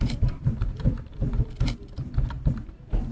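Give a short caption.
Computer keyboard typing: a run of quick, irregular key clicks.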